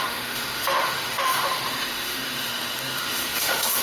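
A coil of wire solder being handled: sharp, light metallic clicks and clinks, three in the first second and a half, then a quick run of smaller clicks near the end.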